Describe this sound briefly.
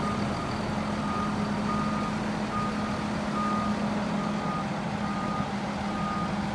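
Backup alarm on a Roadtec RP-190 asphalt paver beeping at an even pace over the steady running of its Cat C7 diesel engine.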